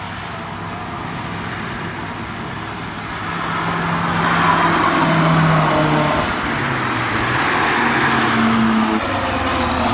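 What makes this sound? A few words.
car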